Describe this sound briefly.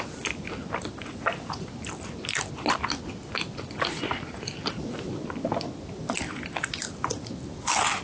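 Close-miked chewing of a mouthful of hazelnut chocolate cake, with frequent irregular sharp crunches.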